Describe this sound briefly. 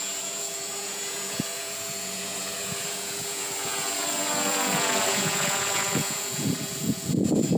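Radio-controlled model helicopter in flight: a steady motor whine and rotor hum that shifts in pitch as it manoeuvres.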